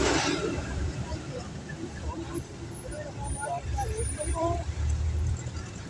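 Van's engine and road noise heard from inside the cabin while driving slowly in traffic, a steady low rumble. A brief loud rush of noise right at the start, and faint voices in the middle.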